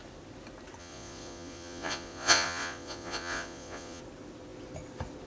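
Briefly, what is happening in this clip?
Sharp clicks and knocks of glass food containers being handled on a stone countertop.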